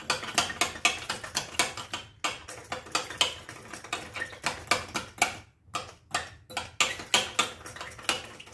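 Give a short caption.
A small metal whisk beating raw eggs in a glass bowl, clicking quickly and steadily against the glass.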